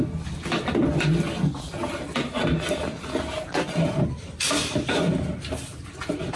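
A long metal ladle stirring a large metal pot of hot liquid, scraping around inside it, with irregular clatters and knocks against the pot, the sharpest a little past halfway.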